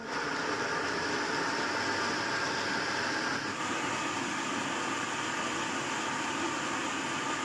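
Electric citrus juicer's motor whirring steadily as an orange half is pressed down onto its spinning reamer cone; the whine shifts slightly in pitch about three and a half seconds in.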